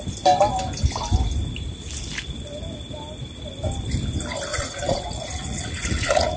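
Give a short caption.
Water splashing and dripping in a small pot as peas are rinsed, with a few light clicks.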